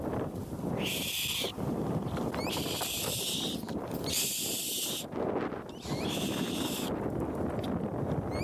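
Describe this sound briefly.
Wind buffeting the microphone and rustling the leaves and branches of a small tree, a steady rushing noise.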